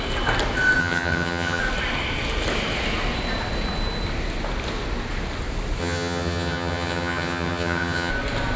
Minquan W. Rd. Station, Taipei City - In the MRT station hall
Taipei City, Taiwan, 5 December 2012